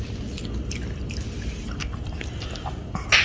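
A Shih Tzu chewing pieces of chicken liver: faint, scattered small chewing clicks, with one brief louder noise near the end.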